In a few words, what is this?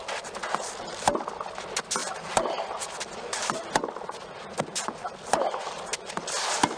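tennis rally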